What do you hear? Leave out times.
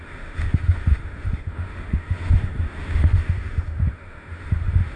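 Skis hissing and scraping over snow during a downhill run, with low thumps of wind buffeting the camera microphone.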